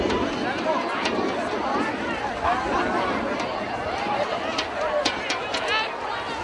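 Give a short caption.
Spectators in the stands of a football stadium chattering, many voices talking at once, with a few sharp clicks standing out.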